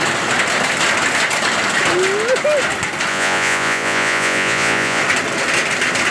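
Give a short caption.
Heavy hail falling with rain, a dense hiss of countless small hailstone impacts on concrete ground.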